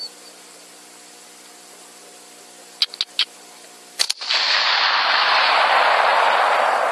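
A single AK-47 rifle shot about four seconds in, preceded by a few quick sharp clicks over a faint steady hum and followed by a loud rushing hiss that slowly fades.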